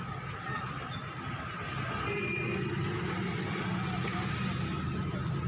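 Steady low rumble of a motor vehicle engine running, growing louder about one and a half seconds in.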